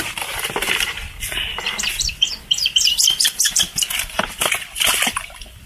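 Young bird flapping its wet wings and splashing in a plastic basin of water, a busy patter of small knocks and splashes, with a few short high chirps about halfway through.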